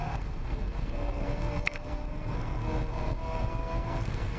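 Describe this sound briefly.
Chevrolet Corvette's V8 heard from inside the cabin while driven hard on track: the revs climb steadily several times under throttle and drop away between climbs on shifts and lifts, over steady loud wind and road noise, with a few short clicks.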